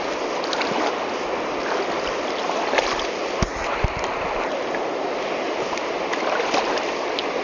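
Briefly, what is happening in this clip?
Steady rush of river current, with a scattered handful of short knocks and clicks.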